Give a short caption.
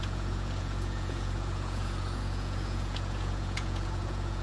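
A small engine idling steadily, a low even drone that neither rises nor falls.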